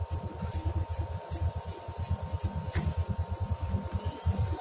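Scissors cutting through cotton shirt fabric: a quick run of short snips, about three a second, stopping about three and a half seconds in.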